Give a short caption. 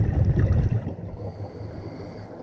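Scuba diver breathing through a regulator: a short hiss on each inhale.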